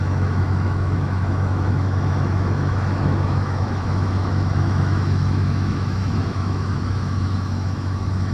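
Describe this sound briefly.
Motorcycle engine running at a steady cruise, with road and wind noise.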